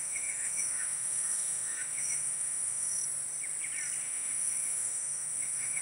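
Steady high-pitched insect chorus, with short bird chirps breaking in several times.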